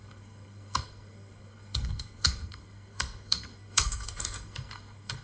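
Keystrokes on a computer keyboard: single taps at irregular spacing, then a quick run of presses about two thirds through, as lines are navigated and new blank lines opened in a text editor.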